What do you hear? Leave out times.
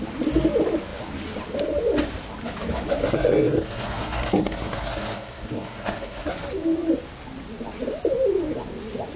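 Dönek (Turkish roller) pigeons cooing, one low rolling coo after another with short pauses between.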